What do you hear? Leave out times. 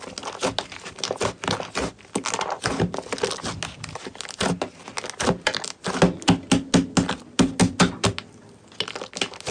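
Hands squishing and poking slime, making rapid sharp wet clicks and pops, broken by two brief silences.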